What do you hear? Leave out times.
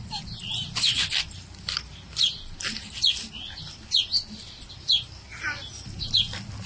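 Leafy stems rustling as leaves are stripped off by hand, with several sharp snaps of the stalks breaking.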